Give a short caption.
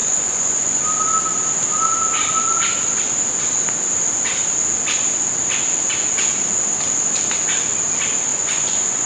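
Steady high-pitched insect drone.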